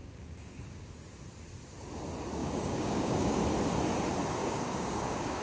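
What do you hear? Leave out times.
Ocean surf breaking and washing up a sandy beach in slow surges of rushing foam.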